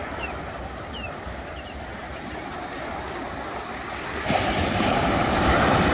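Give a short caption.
Ocean surf washing onto a sandy beach.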